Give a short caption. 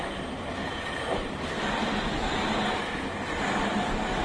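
Tokyu Toyoko Line electric commuter train passing over a level crossing at speed: a loud, steady rumble of wheels on rail with clacking over the joints, the crossing's warning bell ringing underneath.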